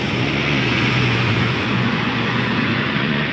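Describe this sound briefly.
Aviation fuel tanker truck's engine running with a steady low hum, slowly getting fainter.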